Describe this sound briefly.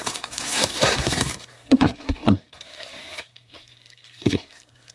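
Plastic bubble mailer being handled.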